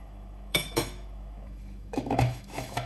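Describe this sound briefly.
A spoon knocking and clattering against a plastic blender jug as seasoning is tipped in.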